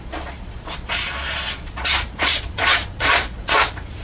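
A dull 1084 high-carbon steel knife edge dragged against a sheet of paper, rasping and tearing it instead of slicing: the sign of a dull edge. One longer stroke comes about a second in, then five short strokes at about two and a half a second.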